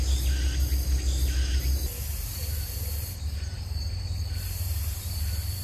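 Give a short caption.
Summer insects buzzing steadily, with a low rumble underneath.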